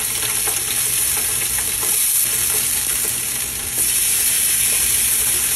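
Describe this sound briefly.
Bacon-wrapped burgers sizzling on a smoker grate.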